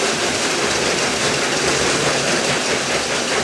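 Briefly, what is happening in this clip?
Motorised LEGO trains running on plastic track: a steady rattle of wheels and carriages rolling along.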